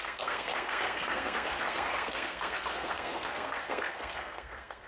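Audience applauding, a dense crowd of hand claps that starts abruptly and fades out in the last second or so.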